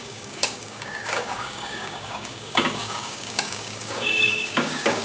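Egg and diced peppers frying gently in a nonstick pan on a low flame, a soft sizzle under several sharp knocks and scrapes of a spatula against the pan as the set egg is broken up.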